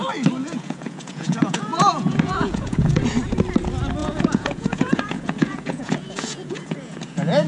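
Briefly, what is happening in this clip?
Outdoor pickup basketball: players' voices calling out across the court, and the ball bouncing on the asphalt as many short, sharp taps.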